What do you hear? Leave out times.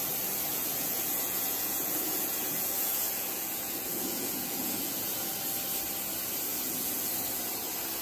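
Kärcher electric pressure washer running steadily, its pump motor humming while the lance sprays degreaser onto car carpet.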